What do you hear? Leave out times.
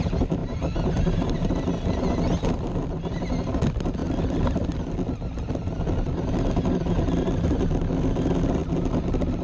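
Onboard sound of a Traxxas LaTrax SST RC car driving over gravel: its electric motor and drivetrain whine, rising and falling with throttle at times, over the crunch and rattle of stones under the tyres.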